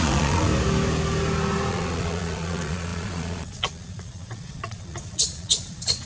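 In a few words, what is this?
vehicle engine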